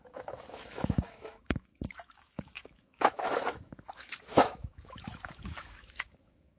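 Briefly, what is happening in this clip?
Hands sloshing and splashing through shallow muddy water, feeling along the bottom for freshwater mussels, with scattered small knocks.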